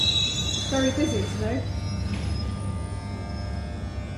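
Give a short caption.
London Underground Jubilee line 1996 Stock train arriving at a platform.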